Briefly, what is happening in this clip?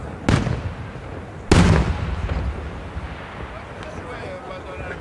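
Aerial firework shells bursting: a dozen or so sharp, loud bangs at irregular intervals, each trailing off in an echo, in two clusters.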